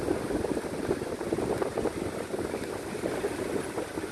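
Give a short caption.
A vehicle driving slowly along a sandy dirt track: a steady, rough rumble of engine and tyres.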